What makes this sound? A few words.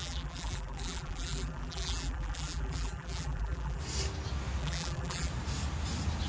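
spray can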